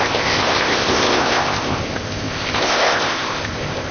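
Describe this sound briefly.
Ocean surf.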